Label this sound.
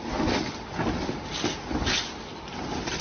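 fabric handling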